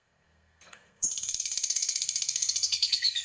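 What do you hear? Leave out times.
Lovebird calling.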